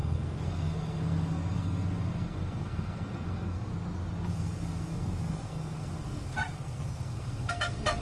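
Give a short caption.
Mercedes-Benz 1620 truck's six-cylinder diesel engine running steadily under load, heard from inside the cab.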